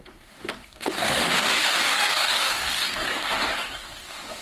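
A person in a wetsuit jumping off a sailboat into the sea: a sharp splash about a second in, then the water hissing and sloshing for a couple of seconds as it settles and slowly fades.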